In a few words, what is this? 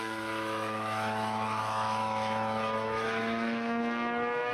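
model airplane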